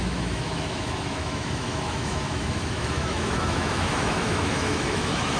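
Steady street traffic noise from passing scooters and cars, a constant low rumble with no single event standing out.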